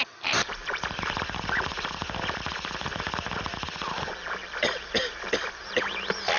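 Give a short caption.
Rapid crackling and rattling: a few sharp clicks.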